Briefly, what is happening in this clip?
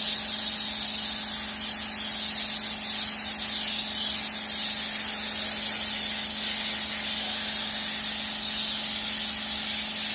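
K3-type air spray gun hissing steadily as it sprays metallic paint in thin coats, with a steady low hum underneath.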